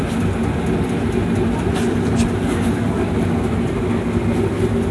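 Steady low background hum, as from a machine or distant traffic, with no speech.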